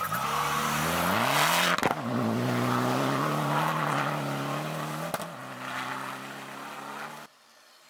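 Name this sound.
rally car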